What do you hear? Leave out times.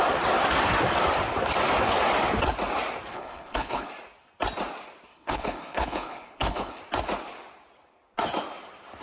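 Pistol shots fired in quick pairs and short strings, about thirty in all with brief pauses between strings, as a competitor shoots a course of fire at targets.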